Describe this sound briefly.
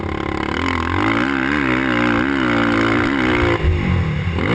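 Suzuki LTR450 sport quad's single-cylinder four-stroke engine being ridden hard, its pitch rising and falling over and over as the throttle is worked.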